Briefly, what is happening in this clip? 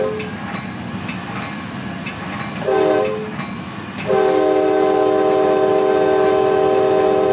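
Metra commuter train heard from inside its cab car at speed: a steady rumble of wheels on rail with light clicking.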